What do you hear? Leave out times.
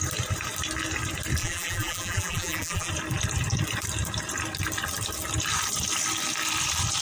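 Spiced chicken pieces sizzling in hot oil in a metal wok.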